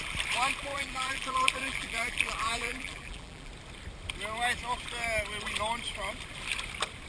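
Small choppy waves lapping and sloshing around a surfboard at the waterline, with a faint voice talking under it twice.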